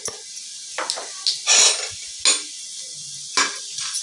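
Whole spices tipped from a ceramic plate into hot oil in an aluminium pressure cooker: several sharp clinks of the plate against the pot, the loudest about two seconds in, over a light sizzle of the oil.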